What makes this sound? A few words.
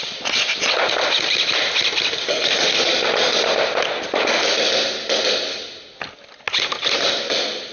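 airsoft gun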